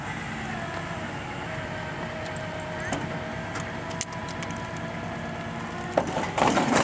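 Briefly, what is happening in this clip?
Tow truck's engine running with a steady whine as its boom pulls a junked sedan over, with a few creaks and clicks.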